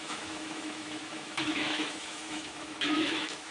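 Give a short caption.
Battered tempeh slices deep-frying in hot oil in a wok: a steady sizzle.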